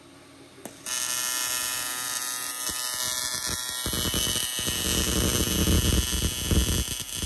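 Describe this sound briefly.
TIG welding arc buzzing steadily while the intercooler tubes are welded.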